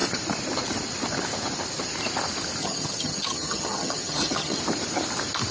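Close-up eating sounds: a person chewing a hand-fed mouthful of rice and smoked pork, with a burst of mouth noise as the food goes in at the start and a few sharp smacks later.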